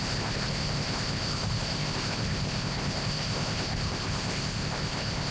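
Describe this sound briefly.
Steady high-pitched drone of insects chirring in the trees, over a faint outdoor hiss, with a few faint ticks.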